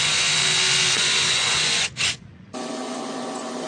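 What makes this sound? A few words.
reciprocating saw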